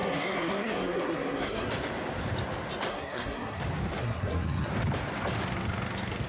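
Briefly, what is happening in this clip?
Narrow-gauge steam train passing close by, its wagons clattering over the rail joints.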